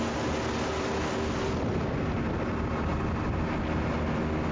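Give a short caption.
Newly installed Volvo Penta inboard boat engine running steadily with the boat underway, over the rush of water from the hull and wake.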